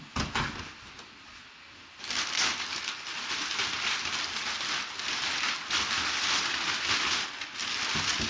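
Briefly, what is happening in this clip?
Brown kraft packing paper being pulled out of a cardboard box and crumpled, rustling.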